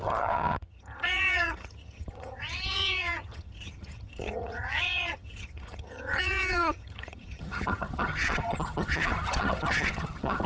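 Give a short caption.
A run of different animal sounds. Four drawn-out calls that rise and fall come first.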